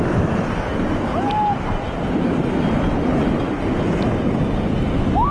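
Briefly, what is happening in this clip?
Class III whitewater rapids rushing and churning loudly around a kayak at water level, with splashing against the microphone.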